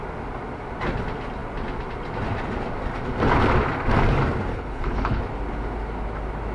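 Solaris Urbino 18 articulated city bus on the move: steady low running and road rumble, with a louder stretch of rattling noise about three and a half seconds in.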